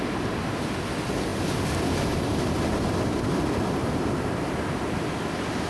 頭城鎮竹安里, Toucheng Township, Yilan County - sound of the waves
Sound of the waves, On the beach
Zoom H2n MS+XY